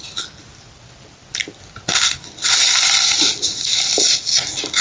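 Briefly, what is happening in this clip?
Close-up crunching and chewing of a frozen pink bath sponge: a quick, continuous run of crisp crunches.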